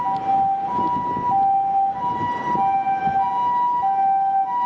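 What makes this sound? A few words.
ambulance siren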